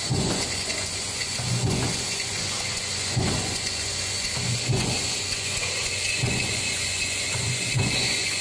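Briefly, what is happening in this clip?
Factory stamping press running a progressive die for steel pipe clamps.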